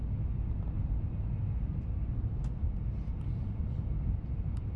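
Steady low rumble of a train running at speed, heard from inside the carriage, with a couple of faint clicks.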